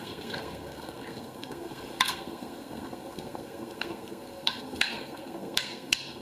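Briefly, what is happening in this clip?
A fork crushing and stirring roasted cherry tomatoes, garlic and pasta water in a hot ceramic baking dish.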